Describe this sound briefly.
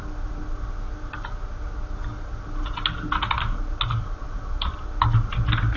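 Typing on a computer keyboard: fairly faint runs of quick keystrokes with short pauses between them, over a low steady hum.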